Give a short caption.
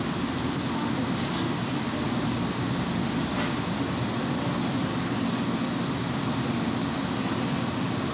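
Steady mechanical background hum and rumble, even in level, with a few faint light clicks.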